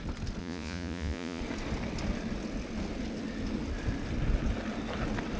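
Off-road handcycle rolling along a loose dirt trail: steady tyre and riding noise with an uneven low rumble and scattered small clicks from the rough ground.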